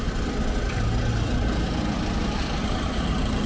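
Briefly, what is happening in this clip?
Street traffic: a car engine running close by, steady and low.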